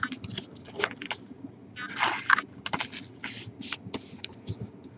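Trading cards being handled: a string of short scrapes and clicks as cards slide and flick against each other, with a longer rustle about two seconds in.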